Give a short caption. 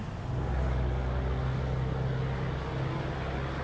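Steady low rumble of a car creeping into an automatic car wash tunnel, picked up by a camera mounted on the hood.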